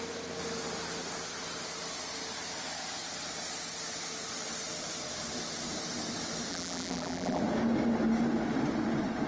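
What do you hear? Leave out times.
Two class 73 electro-diesel locomotives top-and-tailing a tank-wagon railhead treatment train run through at speed. There is a steady drone with held tones and a high hiss, and the wagons rumble over the rails.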